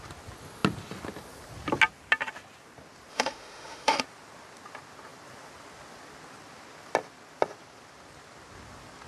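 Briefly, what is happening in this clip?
Fish frying in hot oil in a pot over a fire.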